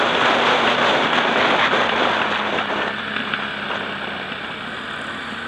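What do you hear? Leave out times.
Quad bike (ATV) engine revving up and down as it is ridden along a dirt track, under a loud rushing of wind and tyre noise.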